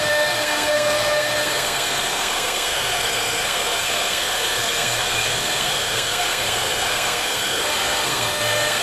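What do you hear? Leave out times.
CNC router's high-speed spindle motor running while its carving bit cuts a relief pattern into a wooden panel: a steady hiss with a few whining tones that come and go as the bit moves.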